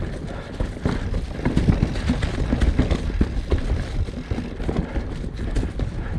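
Mountain bike rolling over a leaf-strewn dirt trail: tyre noise with frequent irregular knocks and rattles as the bike goes over roots and rocks, over a low rumble.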